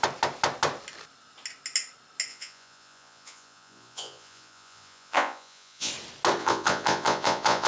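Two quick runs of about eight sharp, evenly spaced knocks each, one near the start and one about six seconds in, with a few lighter clinks between them.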